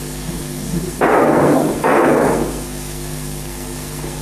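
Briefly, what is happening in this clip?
Four pistol shots fired from blank cartridges, in two pairs.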